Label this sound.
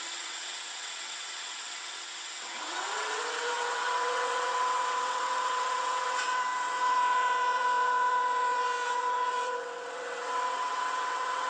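thickness planer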